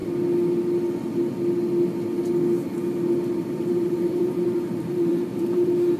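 Steady cabin noise inside an Airbus A330-200 taxiing, its jet engines running at low power, with one constant droning tone over a low rumble.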